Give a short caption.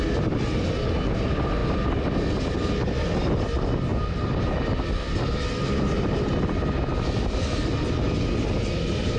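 A Move It 18 fairground thrill ride running, its arm and gondola swinging round: a steady, loud rumble and rushing noise.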